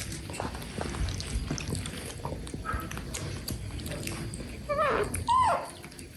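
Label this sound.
monkey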